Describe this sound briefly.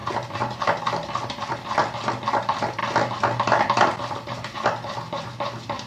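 Dosa batter being beaten by hand with a steel spoon in a steel bowl: a quick, continuous run of wet spoon strokes clicking and scraping against the bowl, the hand-beating that makes the batter fluffy.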